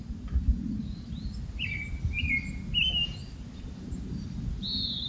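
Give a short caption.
A bird calling.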